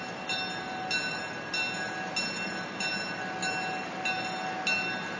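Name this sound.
locomotive bell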